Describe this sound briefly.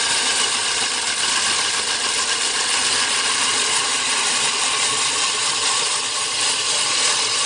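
Cuttronix CM-10S3 core drill's 3 kW single-phase electric motor running a 200 mm diamond core bit.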